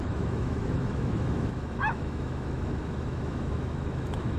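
Suzuki GSX-8S's 776cc 270° parallel-twin engine running steadily on the move, with a single short dog bark about two seconds in.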